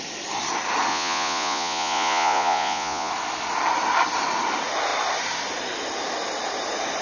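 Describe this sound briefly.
Compressed-air spray gun hissing steadily as it sprays a phosphate coating solution onto sandblasted metal, swelling a little louder a few times.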